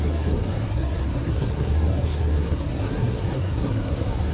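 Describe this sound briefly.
Car cabin drive noise.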